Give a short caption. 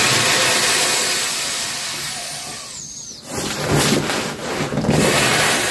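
Air rushing out through the open valves of an Exped Megamat 10 LXW self-inflating sleeping pad as it is rolled up tight and pressed down, with the fabric rubbing.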